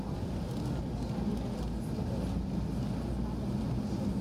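Steady cabin noise inside an Airbus A380 taxiing, with a low steady hum from the engines running at low power under a constant rush of air.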